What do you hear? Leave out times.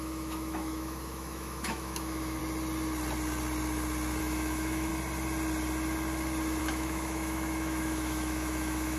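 Ford 555C backhoe loader's diesel engine running steadily as the backhoe arm works, lifting a log and digging out dirt, with a steady hum over the engine drone.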